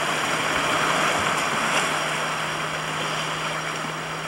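Steady outdoor wind and sea noise over open water, with a low, even hum running under it.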